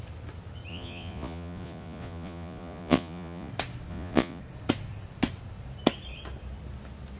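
Six sharp wooden knocks, about two a second, as a bamboo pole is worked into the ground. A bird chirps twice.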